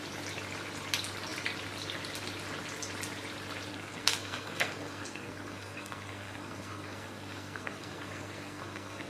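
Battered banana fritters frying in shallow oil in a non-stick pan: a light, steady sizzle and crackle, with a few sharp clicks scattered through it and a low steady hum underneath.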